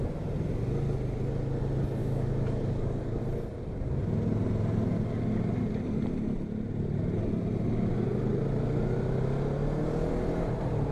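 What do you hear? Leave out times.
Yamaha YZF-R3's parallel-twin engine running under way, its pitch climbing as it accelerates and dropping at each gear change, over a steady rush of wind and road noise.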